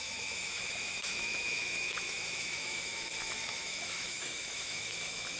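Night insects chirring steadily in several high pitches, with scattered light clicks and rustles of footsteps through forest undergrowth.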